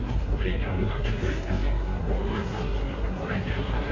Soundscapes > Urban
Budapest metro M1 historic 2 takeaway on terminal station
Historical subway train in Budapest at terminal station
terminal-station, train, people, platform, traffic, underground, Metro, Budapest, subway